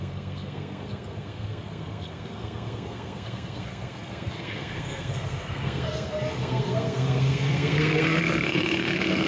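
Diesel locomotive of a passenger train approaching, its engine sound growing louder and rising in pitch from about halfway through, over a steady hum of road traffic.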